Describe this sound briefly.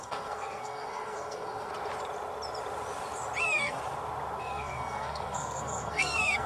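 Wild birds calling.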